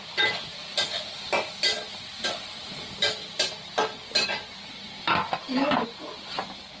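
Steel spoon stirring and scraping wet rice-flour batter in an aluminium bowl, giving about a dozen sharp, irregular clinks against the metal.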